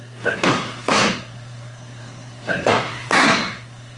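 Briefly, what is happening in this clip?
Four fastpitch softball pitches caught in a leather catcher's mitt: each a softer sound at the pitcher's release.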